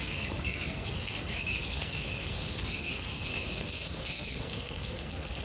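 Insects chirping in the field in pulsed high trills, over a low steady rumble.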